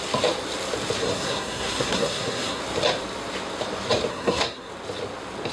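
Spatula scraping and knocking against a metal wok as fried instant noodles are stir-fried, with a steady sizzle underneath and a sharp knock every second or so.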